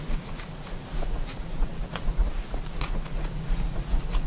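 Bushcraft knife blade carving a thin wooden stick, with irregular short, crisp snicks as it bites into the wood, over a steady low rumble.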